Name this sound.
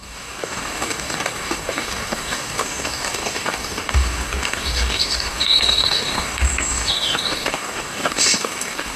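rain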